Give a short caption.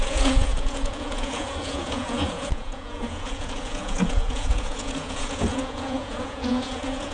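Honey bees buzzing in a steady hum around honeycomb being cut from a log hive, with scattered small clicks from the comb and knife being handled.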